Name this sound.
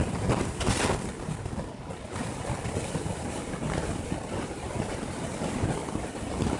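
road traffic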